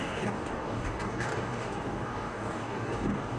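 Steady low background hum with a few small clicks and handling noises as a toggle switch is fitted into a metal dash housing; one sharper click comes right at the start.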